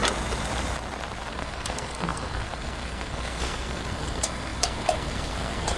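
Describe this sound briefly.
Steady rain falling, a continuous hiss with scattered sharp ticks of drops, over a low steady hum.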